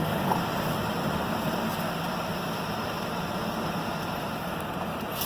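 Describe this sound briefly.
Mazda B3000 pickup's 3.0-litre V6 heard from inside the cab while driving.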